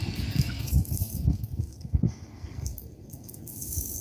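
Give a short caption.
Canoe paddling.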